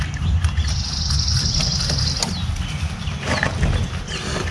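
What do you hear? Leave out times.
Young rabbits nibbling and chewing leafy greens: a run of faint, irregular crunching clicks.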